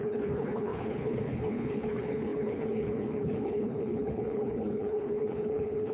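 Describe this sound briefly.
Wind rushing over the microphone and rolling noise from a knobby-tyred bike riding along a concrete road, with a steady hum underneath.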